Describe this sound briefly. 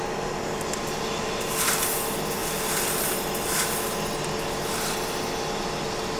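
Metal lathe taking a slow facing cut across a 1045 steel bar with a carbide turning insert: a steady machine hum with a fixed whine. A few brief high crackles come now and then during the cut.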